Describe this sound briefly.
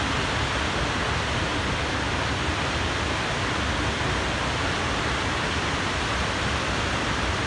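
Steady rushing of a large waterfall, the Upper Falls of the Tahquamenon River, a continuous, even noise of water pouring over a wide ledge.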